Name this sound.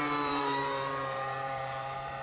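model airplane engine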